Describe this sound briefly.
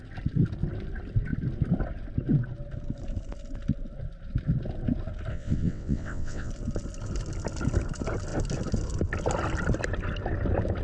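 Sea water surging and splashing over shoreline rocks.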